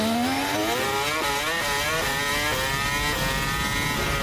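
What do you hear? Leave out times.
Onboard sound of a Ferrari Formula 1 car's turbocharged V6 hybrid engine at racing speed, its pitch climbing in steps through quick upshifts.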